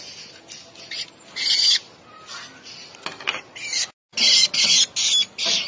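Woodchat shrike fledglings giving harsh, raspy begging calls while being fed mealworms with tweezers. There is one call near two seconds in and a few weaker ones, then four loud calls in quick succession near the end.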